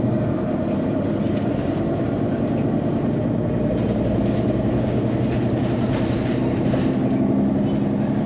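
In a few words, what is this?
bus engine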